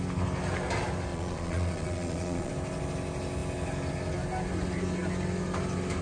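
Tractor engine idling steadily, with a light knock or two about a second in.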